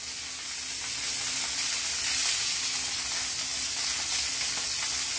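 Pieces of steak sizzling steadily in a hot frying pan, growing a little louder over the first two seconds.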